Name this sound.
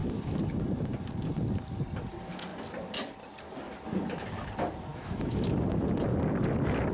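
wind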